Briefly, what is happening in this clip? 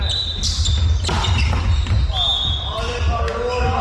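Indoor volleyball game: the ball being hit and bouncing off the floor with frequent sharp knocks, sneakers squeaking briefly on the wooden court, and players calling out, all echoing in a large sports hall.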